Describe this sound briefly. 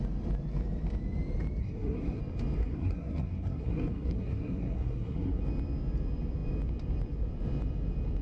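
Airbus A320 jet engines spooling up to takeoff thrust during the takeoff roll, heard from inside the cabin.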